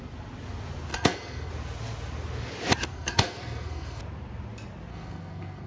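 Small recurve bow with steel limbs cut from a shovel, shooting arrows: sharp snaps of the string releasing and arrows striking the target, a pair of them about half a second in and a quick cluster about two and a half seconds in, over a steady low hum.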